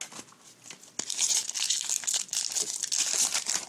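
Foil trading-card pack wrapper being torn open and crinkled. After a quiet first second it becomes a dense run of short, crisp rustles.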